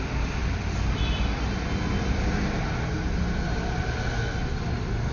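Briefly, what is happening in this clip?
Steady low rumbling noise, with no distinct events standing out.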